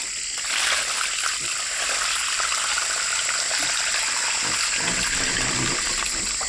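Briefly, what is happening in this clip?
Water trickling and splashing.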